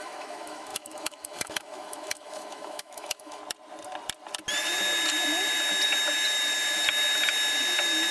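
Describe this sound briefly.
A hand staple gun fired again and again into a wooden frame, sharp snaps at irregular intervals.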